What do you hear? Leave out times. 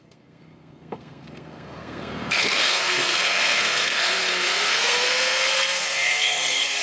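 Angle grinder with an abrasive disc grinding a steel cleaver blade and its handle: a dense, rasping grind with the disc's whine shifting in pitch under load.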